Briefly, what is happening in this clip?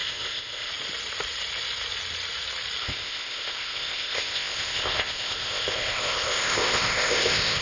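Eel pieces sizzling as they stir-fry in a pot, a steady hiss with the clicks and scrapes of a utensil stirring them.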